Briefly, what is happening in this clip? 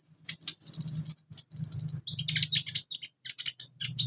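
Male van Hasselt's sunbird (kolibri ninja) singing.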